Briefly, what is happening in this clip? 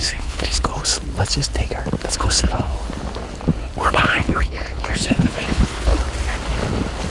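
Men whispering to each other in low, hushed voices.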